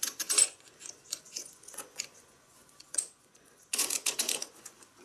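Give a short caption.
Metal exhaust-silencer clamp and its bolt being handled and fitted around a motorcycle silencer.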